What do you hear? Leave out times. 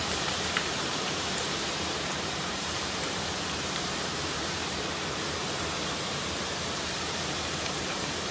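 Chopped garlic and ginger frying in hot mustard oil.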